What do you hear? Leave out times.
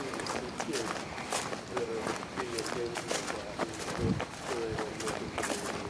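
Footsteps crunching through dry leaf litter and grass, one after another at a walking pace, with a faint voice-like sound underneath.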